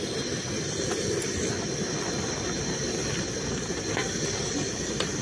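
Pot of noodles boiling in masala broth, a steady bubbling. Near the end, a wooden spatula knocks twice against the metal pot, about a second apart.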